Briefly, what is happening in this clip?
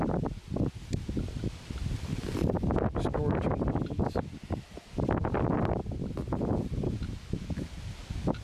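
Wind buffeting the microphone in uneven gusts, a loud low rumble that rises and falls.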